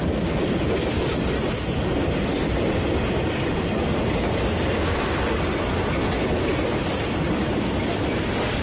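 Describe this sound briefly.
Mixed freight train of boxcars, tank cars and hopper cars rolling past, a steady loud rumble of steel wheels on the rails.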